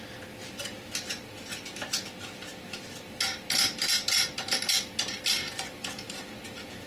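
Small hardware clicking and clinking as bolts, nuts and washers are handled and fitted onto a plexiglass-and-metal CNC slide, with a quick run of sharp clicks about halfway through.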